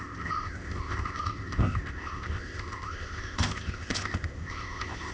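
Spinning reel being cranked while a hooked fish is reeled in, giving a steady, wavering whirr. There are two sharp knocks, about one and a half and about three and a half seconds in.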